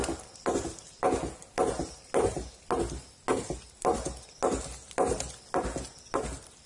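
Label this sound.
wood chopping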